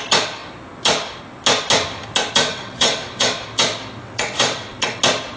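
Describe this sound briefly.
Small hand hammer tapping the steel blade of a steel-rule cutting die to true it during finishing adjustment: sharp, ringing metal-on-metal taps. A few scattered taps come first.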